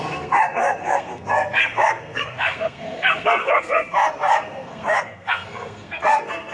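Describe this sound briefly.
A group of street dogs barking, many short sharp barks in quick succession and overlapping.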